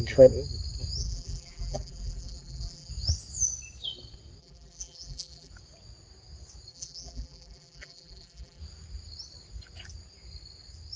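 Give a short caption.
Steady insect chorus: two continuous high tones that never let up, over a low rumble.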